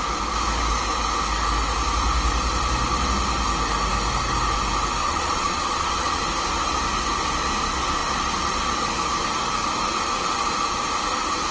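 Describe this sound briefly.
Handheld hair dryer blowing steadily: a loud, even rush of air with a steady whine, held on the hair as locks are twisted and dried.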